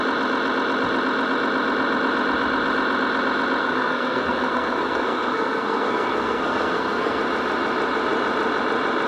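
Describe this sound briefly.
Radio-controlled scale truck driving, heard from on board: a steady, loud mechanical drone from its drive train.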